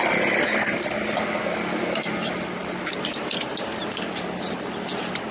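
Water poured from a plastic bottle splashing onto a stone ledge, strongest in the first second, then tailing off into scattered drips and trickles.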